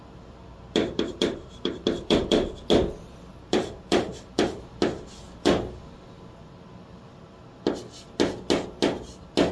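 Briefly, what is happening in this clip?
White chalk in a holder writing on a green chalkboard: quick runs of sharp taps and short scrapes, one per stroke of each character. The runs come in bursts with brief pauses between characters.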